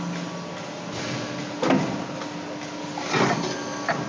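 CNC pipe bending machine humming steadily, with a single sharp metallic clank about two seconds in. A scraping rush follows a little later as the bent steel exhaust pipe is taken out of the bending dies.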